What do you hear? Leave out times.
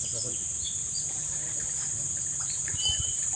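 Outdoor wetland ambience: a steady high insect drone.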